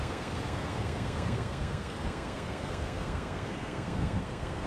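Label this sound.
stream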